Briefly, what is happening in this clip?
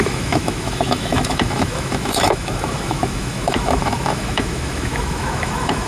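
Plastic trim wedge prying at the front 12V socket in a Mercedes W212 centre console: scattered small plastic clicks and taps.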